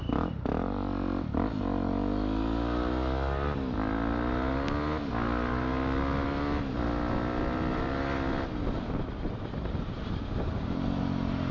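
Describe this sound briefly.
Exhaust of a Yamaha WR250 supermoto's single-cylinder four-stroke engine with the dB killer baffle removed, giving a freer, more open note. The bike pulls away and accelerates through the gears: the note climbs.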